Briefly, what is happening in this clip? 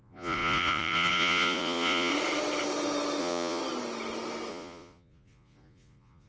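Vitamix blender switched on.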